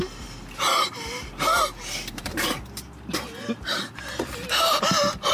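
Sharp gasping and panting breaths, sucked in and blown out through the mouth, with short pained vocal sounds. This is a reaction to the burning heat of an extremely hot chili chip held in the mouth.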